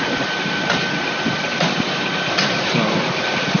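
A Scania fire engine's diesel engine idling steadily, with a thin steady tone over it and three sharp knocks about one, two and two and a half seconds in.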